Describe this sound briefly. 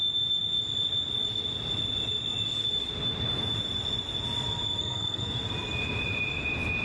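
Double-stack intermodal freight train's well cars rolling past, with a low rumble and loud, steady, high-pitched wheel squeal from the flanges grinding on the curve.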